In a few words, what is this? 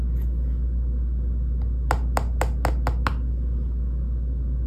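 clicks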